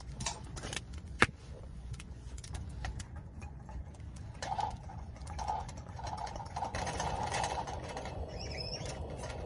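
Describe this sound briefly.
A camping lantern that was going out being tended and brought back: scattered clicks and small knocks of handling.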